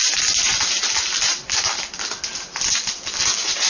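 A bundle of small makeup brushes rattling and clicking against one another as they are handled in the hand and one is picked out of the bunch: a dense run of light, quick clicks.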